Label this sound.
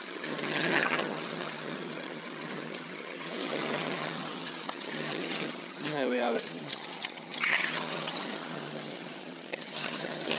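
waves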